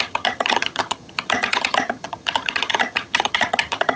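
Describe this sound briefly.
Fast typing on a Glorious GMMK Pro mechanical keyboard with lubed Glorious Panda tactile switches and SA-profile Oblivion V2 keycaps: a steady stream of key clacks, broken by a few short pauses.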